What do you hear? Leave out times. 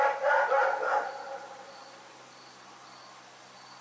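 A dog barking in a quick run of about three barks.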